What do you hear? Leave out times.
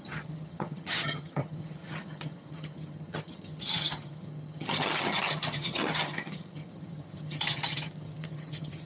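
Steel chain clinking and rattling against a differential housing and a steel bench as it is wrapped around the differential and hitched for lifting: scattered sharp metal clanks.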